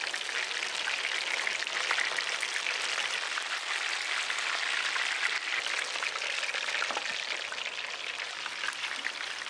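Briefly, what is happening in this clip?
Breadcrumb-coated fish fingers deep-frying in hot oil in a large iron kadai: a dense, steady crackling sizzle.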